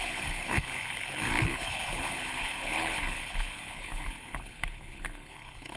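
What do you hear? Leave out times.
Kawasaki KX450 four-stroke single-cylinder motocross engine ridden hard, its pitch rising and falling over and over as the throttle opens and closes.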